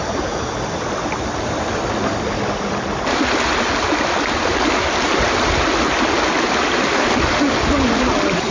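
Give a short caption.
River rapids rushing over a shallow riffle, a steady wash of moving water.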